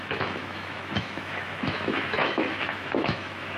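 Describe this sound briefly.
A few light footsteps and small knocks on a wooden floor, irregularly spaced, over the steady hiss of an old film soundtrack.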